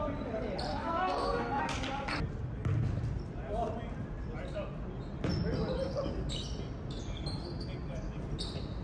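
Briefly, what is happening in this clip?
A basketball bouncing on a gym floor during a game, a string of irregular thuds, with players' voices calling out. All of it echoes in a large hall.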